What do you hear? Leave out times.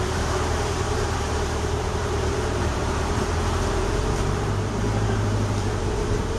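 Interior noise of a hybrid double-deck bus on the move: a steady low drivetrain hum with road noise and a few faint clicks from the bodywork.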